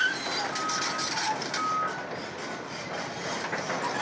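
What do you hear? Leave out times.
Maxbrio BR55 eccentric-vibration ripper on a Caterpillar 352F excavator working its tooth into rock: a loud, dense, steady mechanical racket of the vibrating ripper and the excavator engine, with rock grinding and breaking under the tooth.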